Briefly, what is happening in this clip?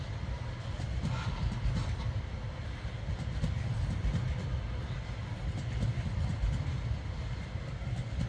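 Log-laden freight wagons rolling past on the rails: a steady, loud low rumble of wheels on track.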